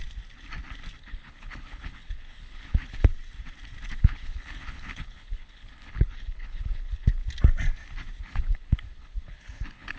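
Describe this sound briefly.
Mountain bike ridden along a bumpy dirt trail: irregular clicking and rattling from the chain and frame over bumps, with tyre noise and gusts of wind rumbling on the microphone.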